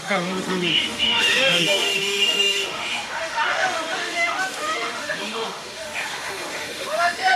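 Several people talking in a crowd, with a steady high tone lasting about a second and a half near the start.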